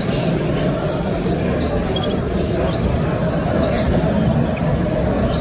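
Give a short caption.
Many caged canaries and finches chirping together in short, high calls, scattered all through, over a steady low background murmur.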